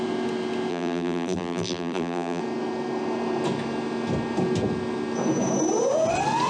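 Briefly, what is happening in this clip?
CNC lathe machining an aluminium air-rifle cylinder end.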